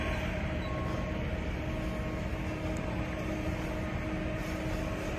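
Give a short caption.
Steady mechanical drone with a constant hum in it, even throughout, like large machinery running.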